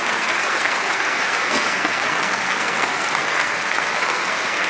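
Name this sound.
applause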